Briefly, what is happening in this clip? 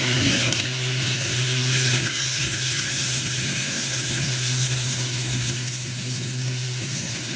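N-gauge model electric trains running on plastic-based track: a steady rolling rush of wheels on rail with a low motor hum.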